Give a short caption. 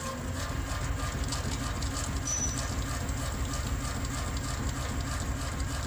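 Magnetorheological shock absorber stroking on a damper test bench over the bench's steady hum.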